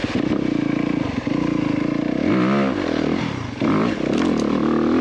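Honda CRF250R's single-cylinder four-stroke engine revving up and down under throttle on a hill climb, its pitch rising and falling several times as the rear wheel spins for traction on wet leaves and mud.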